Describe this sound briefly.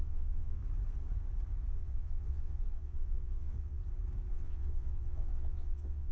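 Four-wheel-drive vehicle's engine running at low speed on a gravel trail climb, a heavy steady low rumble.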